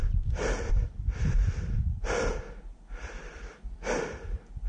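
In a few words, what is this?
breathing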